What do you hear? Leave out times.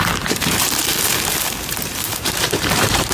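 Pink slime full of tiny beads crackling and popping as it is stretched and squeezed by hand.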